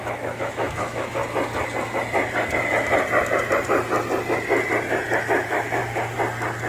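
G-scale garden-railway steam locomotive running past, chuffing in a fast, even rhythm over a steady hum, loudest in the middle as the train comes closest.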